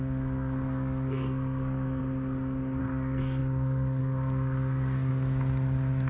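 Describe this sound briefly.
A steady low hum with a pitch and overtones, unchanging throughout, with a few faint ticks and rustles over it.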